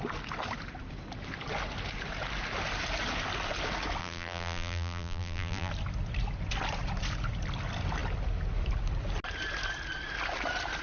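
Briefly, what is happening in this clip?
Water splashing and trickling, with irregular splashes and sloshes throughout.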